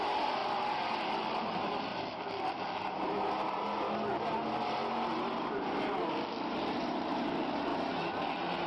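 Several demolition race cars and trucks running hard around an oval track, their engines loud and steady, with pitches wavering as they rev through the turns.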